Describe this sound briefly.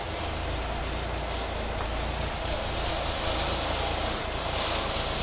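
1983 Peterbilt 359 semi truck's diesel engine running steadily as the truck pulls slowly out of the shop.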